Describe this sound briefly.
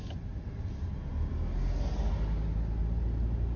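Car interior noise while driving: a steady low drone of engine and tyres.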